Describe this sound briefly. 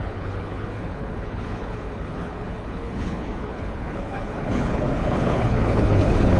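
Articulated lorry with a low-loader trailer running past.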